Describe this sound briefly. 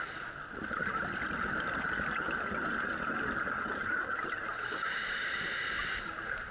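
Underwater sound on a scuba dive.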